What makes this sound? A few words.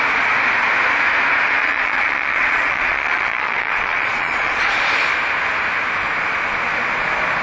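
hiss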